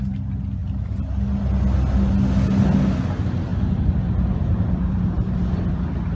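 A motor vehicle's engine running with a steady low hum, swelling to its loudest about two and a half seconds in and then easing off.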